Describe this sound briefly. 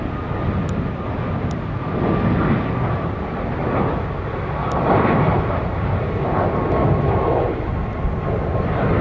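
Ryanair Boeing 737's twin jet engines at climb power as the airliner climbs away after takeoff: a high engine whine slowly falling in pitch over a heavy rumble.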